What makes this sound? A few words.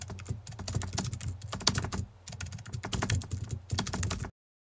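keyboard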